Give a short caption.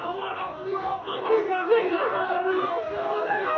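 Crowd chatter: many people talking over one another, with no single voice standing out for long.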